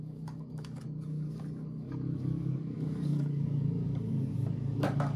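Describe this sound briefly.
Light paperboard clicks and rustles as a small cardboard product box is opened by hand.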